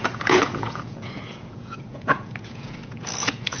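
Sharp mechanical clicks as the Pentax 6x7's hinged film back is closed and latched: three quick clicks in the first half second, the last the loudest, then one more click a little past two seconds.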